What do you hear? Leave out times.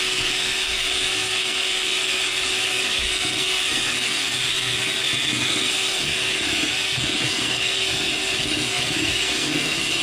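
Electric hand mixer running steadily, its beaters whirring through batter in a glass bowl, with a constant hum that holds one pitch throughout.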